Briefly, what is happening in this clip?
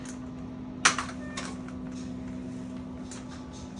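A metal walking frame being lifted and set down on a hard floor.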